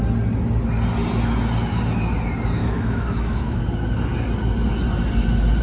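Electric commuter train pulling away from the platform: a steady low hum of motors and equipment, with a high whine that starts about half a second in and glides downward over the next couple of seconds as it gets moving.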